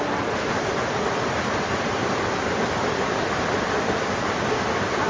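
Small waterfall on a rocky mountain stream: water pouring over a low rock ledge into a pool, a steady, even rushing.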